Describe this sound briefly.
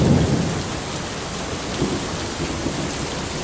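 Heavy rain falling steadily.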